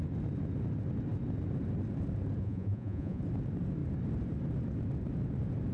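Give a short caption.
Cabin noise inside a Boeing 737-800: a loud, steady rumble of its CFM56 jet engines and airframe, heavy in the low end and unchanging throughout.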